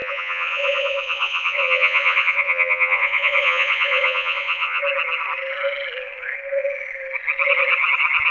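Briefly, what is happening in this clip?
A chorus of many frogs calling at once: a dense, rapid trilling over a lower call repeated in steady pulses.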